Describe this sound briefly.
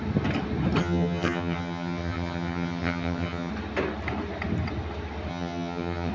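Hydraulic excavator's diesel engine running steadily under load while it digs and loads soil into dump trucks. Irregular knocks and clatters of the bucket and falling earth and stones sound over the drone.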